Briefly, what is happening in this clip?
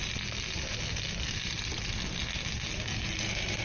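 Melted butter sizzling in a frying pan with dried curry leaves and mustard seeds: a low, steady, even hiss.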